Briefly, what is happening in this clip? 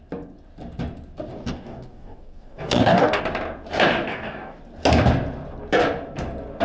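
Table football play: sharp clacks and bangs of the ball being struck by the rod figures and of rods knocking.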